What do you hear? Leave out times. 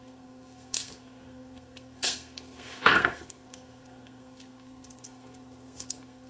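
Small scissors snipping and clicking while the plastic shrink-wrap sleeve of a nickel-cadmium battery pack is cut and peeled off.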